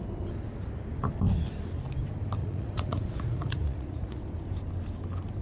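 Handling noise of a windsurf footstrap being fitted onto an inflatable board's pins and screw insert: small clicks and rubbing, with one dull thump about one and a half seconds in, over a low steady background rumble.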